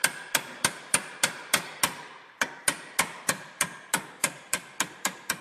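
Hammer steadily striking a steel punch, about three blows a second, each with a short metallic ring. The punch is driving the roll pin out of a Yamaha golf cart's front spindle to free the kingpin.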